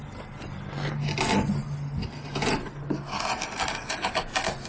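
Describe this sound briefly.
Hand carving gouge cutting and scraping cottonwood bark in many short, irregular strokes.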